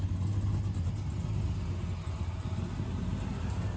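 Chevrolet Silverado pickup's engine running at low speed, a steady deep rumble.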